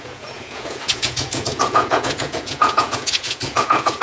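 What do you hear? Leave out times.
Wooden pestle pounding and grinding green chillies, coriander and mint in a stone mortar.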